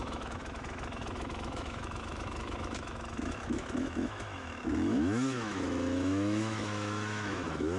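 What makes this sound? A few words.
dirt bike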